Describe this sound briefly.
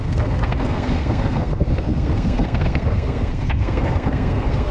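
Mountain bike descending a dry dirt singletrack at speed: wind buffeting the bike-mounted camera's microphone over the rumble of knobby tyres on dirt, with a few sharp rattles and clicks from the bike.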